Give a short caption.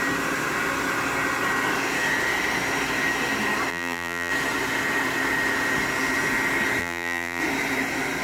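Handheld hair dryer running steadily, blowing air, with a steady high-pitched whine.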